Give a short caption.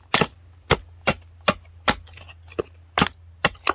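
Sharp chopping strikes on a block of paulownia wood as a spoon blank is roughed into shape.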